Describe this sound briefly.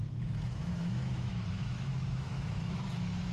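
Demolition derby stock car engines running loudly together in a dirt arena.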